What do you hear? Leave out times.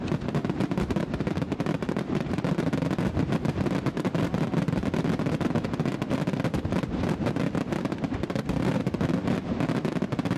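Aerial firework shells fired in a dense, unbroken barrage, so many bursts that the bangs merge into one continuous din.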